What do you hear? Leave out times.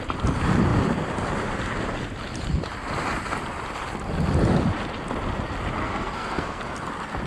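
Wind rushing over the microphone during a fast run down a ski slope, with the hiss and scrape of edges carving packed snow.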